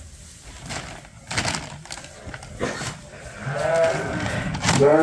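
Sheep bleating, two drawn-out calls in the second half, after a few faint knocks.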